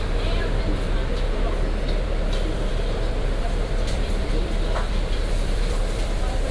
炒麵專家, Datong Dist., Taipei City - Fried noodle shop
in the Fried noodle shop, Traffic sound